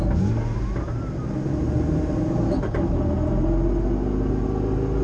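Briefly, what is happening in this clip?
The 1KHP Nissan March race car's engine running, heard from inside the cabin, its pitch shifting as it idles and is blipped.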